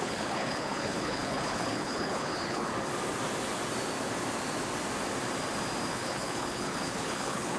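Crankshaft finish-polishing machine running steadily, spinning a nitrided crankshaft while an abrasive strip is held against the journals to polish off the nitride layer. It makes a steady rushing noise with a faint high whine over it.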